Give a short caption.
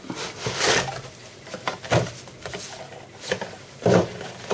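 Cardboard box and packaging being handled and opened: irregular rustles, scrapes and knocks, about a dozen separate strokes.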